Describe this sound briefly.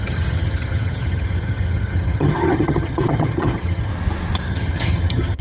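A metal hopper pan being handled on a gas hob.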